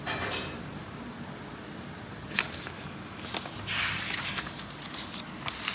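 Paper rustling as a hand bends, riffles and turns the pages of a printed diary: a few short swishes and crisp snaps, the longest riffle about four seconds in.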